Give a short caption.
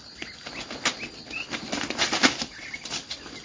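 A steady high insect drone with faint bird chirps.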